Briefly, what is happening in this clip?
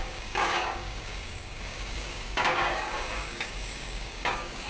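Vegetables sizzling in clarified butter on a Blackstone steel flat-top griddle, with the repeated clack and scrape of two metal spatulas tossing and chopping them against the griddle top at irregular intervals.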